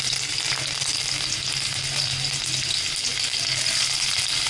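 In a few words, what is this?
frying garlic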